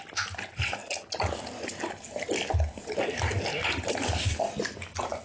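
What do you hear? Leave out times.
A pit bull lapping and licking at a nearly empty glass bowl.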